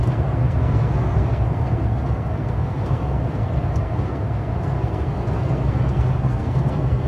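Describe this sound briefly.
Semi-truck's diesel engine and road noise heard from inside the cab while driving, a steady low drone.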